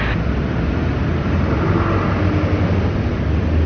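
Steady low rumble of outdoor background noise, with a faint held hum in the middle.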